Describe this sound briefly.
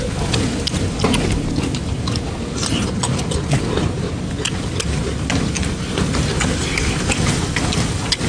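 Eating roasted chicken by hand and mouth.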